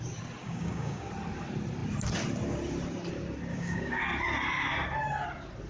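Squeaky rubber dog toy squawking for about a second as a puppy chews it, about three and a half seconds in, with a sharp click about one and a half seconds in.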